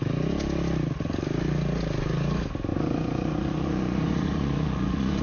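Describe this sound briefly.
KTM 250 SX-F dirt bike's four-stroke single-cylinder engine running as it is ridden, its pitch repeatedly rising and falling with the throttle, with a few sharp knocks.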